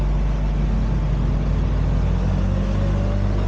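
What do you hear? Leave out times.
An engine running steadily.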